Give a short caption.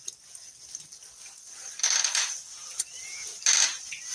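Hands and a wet cloth smearing cow-dung plaster onto a mud wall: soft wet rubbing and scraping.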